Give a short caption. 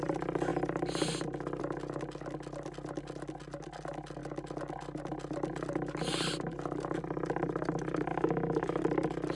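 Soprano saxophone fitted with plastic tube extensions, played in an extreme low range.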